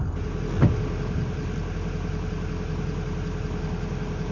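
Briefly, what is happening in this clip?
Small single-cylinder four-stroke pit bike engines running and revving on a dirt track, in several cut segments, with a few short sharp knocks.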